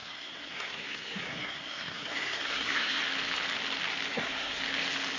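Sliced onions and chiles sizzling in hot oil in a wide steel disc pan while a wooden spatula stirs them; the sizzle grows louder about halfway through.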